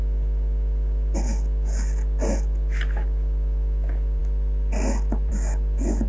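Pencil drawing lines along a set square on drafting paper: a run of about four short scratchy strokes a second in, then three more about four and a half seconds in, over a steady low hum.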